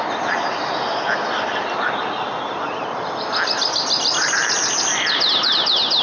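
Steady chorus of frogs with scattered short croaks. A small songbird sings a fast trill of high notes from about three and a half seconds in, ending in a few quick falling notes.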